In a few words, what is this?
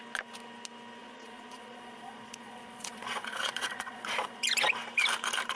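kitchenware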